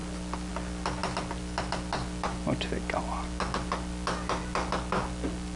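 Chalk writing on a blackboard: an irregular run of small taps and clicks as letters and an arrow are written, over a steady low hum.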